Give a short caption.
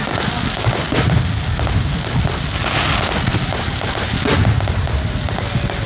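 Fireworks display.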